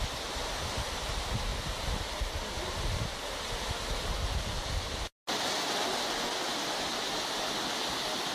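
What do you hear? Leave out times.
Mountain waterfall cascading over boulders: a steady rush of falling water.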